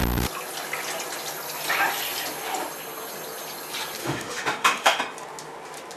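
Kitchen tap running into a stainless steel sink as dishes are rinsed under it, a steady rush of water. A few sharp clicks come about four and a half seconds in.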